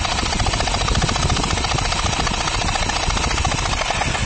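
A heavy electric drill runs steadily and loudly, spinning a Hero Pleasure scooter engine's crankshaft with the spark plug removed to test the new oil pump's pressure. It cuts off abruptly near the end.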